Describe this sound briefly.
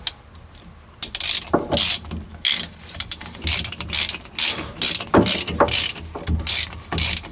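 Hand ratchet wrench with a socket extension clicking as it turns a differential mounting bolt in through the trunk access hole.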